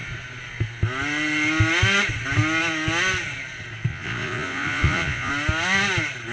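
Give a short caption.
Dirt bike engine revving up and dropping back again and again as the rider works the throttle over rough trail, with short knocks from the bike bouncing over the ground.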